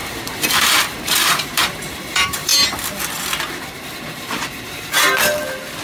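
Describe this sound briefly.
Iron tools and rods clinking and scraping against each other and the forge as a charcoal fire is raked and a bundle of thin iron rods is pushed into the coals: irregular metallic clatters.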